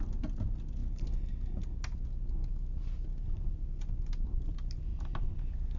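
Scattered light clicks and knocks at irregular intervals over a low rumble: handling noise from a hand-held camera being moved about by hand.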